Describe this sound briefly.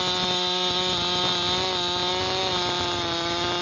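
Two-stroke chainsaw held at full throttle while cutting deep into a thick jambu trunk, its pitch wavering as the chain bites.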